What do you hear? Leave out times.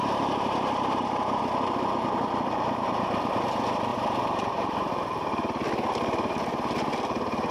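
Dirt bike engine running steadily as the bike rides along a dirt trail, with small dips in throttle, heard from the rider's helmet camera.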